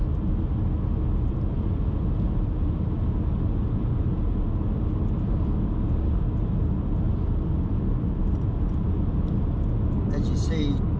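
Steady low rumble of tyre and engine noise heard from inside a moving car's cabin. A man's voice starts near the end.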